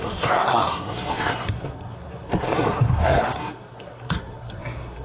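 Metal spoon stirring thick sweet pongal in a pot: soft, wet squelching strokes, with two sharp clicks of the spoon against the pot, one near the middle and one a little later.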